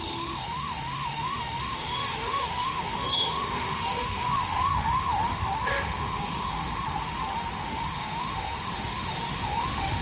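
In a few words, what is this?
siren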